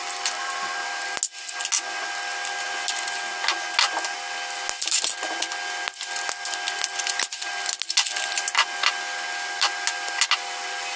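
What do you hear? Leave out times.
Hands handling cylindrical 18650 lithium-ion cells and plastic battery-pack parts on a wooden table: scattered sharp clicks and taps at irregular times, over a faint steady hum.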